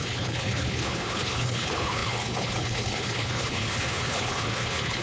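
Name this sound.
frying pan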